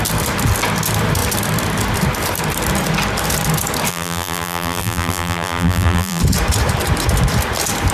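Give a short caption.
Paper and foil wrapper of a chocolate bar rustling and crinkling as it is unwrapped by hand.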